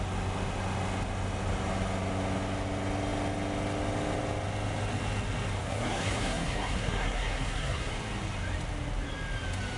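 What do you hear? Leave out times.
Ferrari 308 GTB's V8 engine heard from inside the cabin, pulling steadily in fifth gear at track speed.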